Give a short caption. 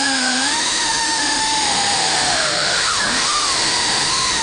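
Brushless motors and propellers of an FPV quadcopter whining as heard from its onboard camera, over a steady hiss.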